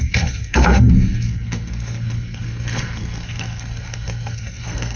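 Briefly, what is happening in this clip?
A plastic slotted spoon stirring thick cooked lentils in a frying pan.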